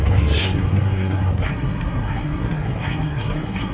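Steady low rumble of a running car heard from inside the cabin, with a short voice sound right at the start and faint murmurs after.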